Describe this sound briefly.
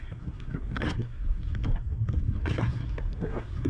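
Jet ski on the water: irregular knocks and splashes against the hull over a steady low hum.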